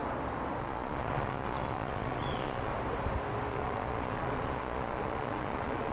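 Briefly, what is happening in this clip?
Woodland ambience.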